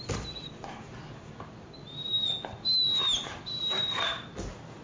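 Dog whining with a slipper in its mouth: four thin, high-pitched whistle-like whines, the third falling away at its end, with a few soft knocks in between. This is the whining it makes to wake its owner in the morning.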